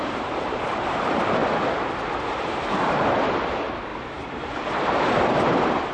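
Sea waves washing: a steady rushing noise that swells and fades a few times.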